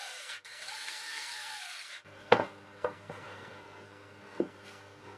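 Handheld power drill boring into a piece of wood, running in two spells with a brief stop about half a second in, its motor whine sagging in pitch under load and recovering. Then three sharp knocks, the loudest about two and a half seconds in.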